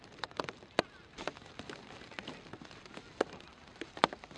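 Rain: irregular sharp drop taps over a light steady patter, the loudest tap about a second in and another near the end.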